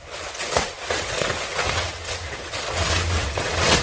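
Clear plastic garment bag crinkling and rustling as it is handled and opened, with a sharp crackle just under a second in.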